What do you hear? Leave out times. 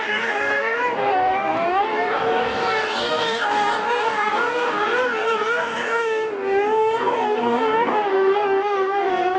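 Carcross buggy's motorcycle engine revving hard around a dirt track. Its pitch rises and falls again and again as the driver accelerates and lifts off, with a few brief drops.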